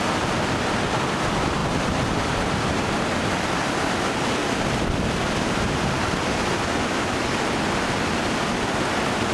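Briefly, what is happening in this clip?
Steady rushing road and wind noise from a moving car, with no distinct engine note or other events.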